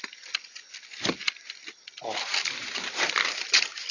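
Dry leaf litter on a forest floor crackling and rustling as it is brushed and handled, with a few sharper crackles about a second in and near the end.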